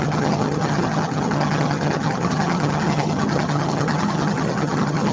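A river boat's engine running steadily under way, loud and even with a fast regular beat, heard from on board.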